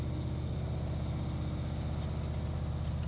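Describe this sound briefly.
Massey Ferguson articulated tractor's diesel engine running steadily under load, pulling a multi-furrow plough through the field.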